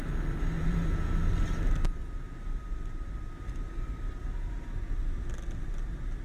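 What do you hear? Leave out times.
Car driving slowly on a snow-covered road, heard from inside: a steady low rumble of engine and tyres.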